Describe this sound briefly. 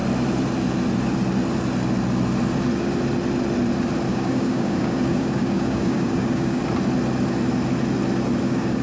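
JCB backhoe loader's diesel engine running steadily at a constant speed while the machine digs, a continuous low engine note with no break.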